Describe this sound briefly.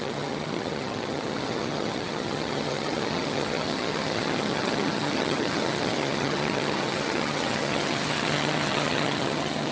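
Heavy storm surf breaking over and around a pier, a continuous rush of churning water with wind. It swells and ebbs.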